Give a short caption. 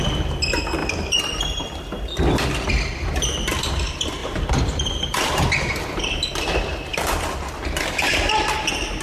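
Badminton rackets hitting shuttlecocks again and again on several courts at once: sharp clicks, some with a brief ringing ping, echoing around a large sports hall. Voices are mixed in with them.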